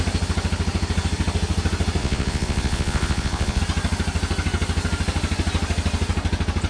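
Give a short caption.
Sawmill band saw running steadily, its blade cutting lengthwise through a margosa (neem) log, with a constant low machine hum.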